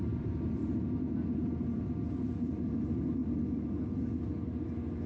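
Inside a DB Class 612 diesel railcar running at speed: a steady low rumble from the running gear and track, with the diesel engine's steady drone. The drone comes out a little clearer near the end.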